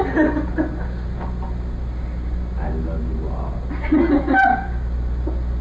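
Indistinct voices of people at a dinner table in two short spells, near the start and about four seconds in, the second ending in a loud, high-pitched vocal sound. A steady low hum runs underneath.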